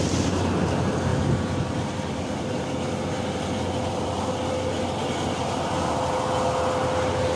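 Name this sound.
drone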